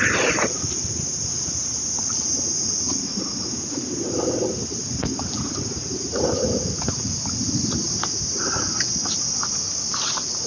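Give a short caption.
A steady high-pitched insect chorus.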